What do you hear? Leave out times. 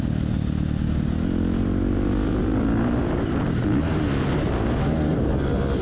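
2017 Husqvarna FC350's 350 cc four-stroke single-cylinder engine under hard riding, revving up and down as the throttle opens and closes.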